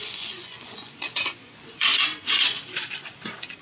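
Metal spatula clinking and clanking against a steel wok and plate as fried eggplant pieces are lifted out of the oil: a couple of sharp clicks about a second in, then louder clanks around the middle.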